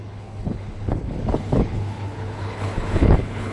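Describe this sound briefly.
Wind buffeting the microphone in repeated gusts over the steady low drone of a High Speed Train's Class 43 diesel power car passing.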